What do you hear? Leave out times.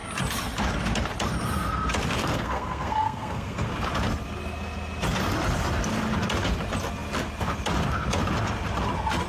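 Front-loading garbage truck with an automated cart carrier: its engine runs steadily while the hydraulics whine and the lift arm tips wheelie bins, with repeated loud clanks and bangs of bins and metal and a hiss of air brakes.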